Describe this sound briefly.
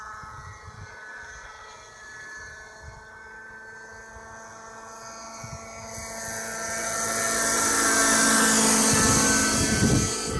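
Radio-controlled model helicopter, a Thunder Tiger Raptor 50 with a Bell 206 LongRanger scale body and a two-stroke nitro glow engine, flying: a steady high-pitched engine and rotor whine.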